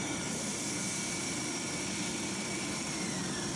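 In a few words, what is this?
lathe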